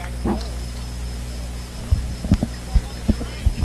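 A lull in the commentary: faint booth and ballpark ambience over a steady low electrical hum, with a faint distant voice about half a second in and several soft low thumps in the second half.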